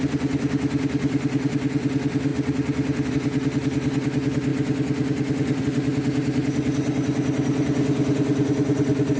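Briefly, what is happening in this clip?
Tractor-driven, belt-driven reciprocating air compressor and its power source running steadily, with a fast, even pulse.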